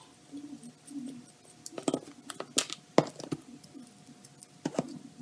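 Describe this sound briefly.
Several faint, sharp clicks and taps from small tools and parts being handled on a workbench: a screwdriver, small motor screws and a tube of thread-locker. A faint steady hum runs underneath.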